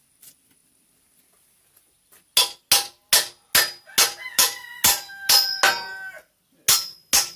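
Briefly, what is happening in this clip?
Hammer striking a steel pivot pin at a hydraulic ram's mounting on a backhoe boom.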